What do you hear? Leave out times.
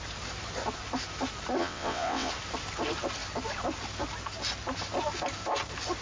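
Newborn Iberian wolf pups whimpering and squeaking.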